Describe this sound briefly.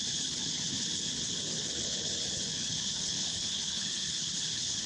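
Steady, high-pitched drone of cicadas, unbroken throughout, over a low rumble.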